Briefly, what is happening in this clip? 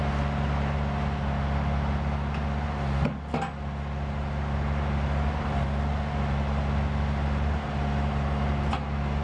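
Diesel engine of a Wacker Neuson 8003 compact excavator running steadily while the boom and bucket are worked, with a few short sharp knocks.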